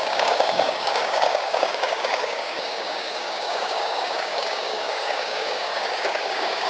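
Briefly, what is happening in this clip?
Model train coaches rolling along sectional track on a wooden floor: a steady rolling rattle of small wheels on rails, with faint clicks over the rail joints.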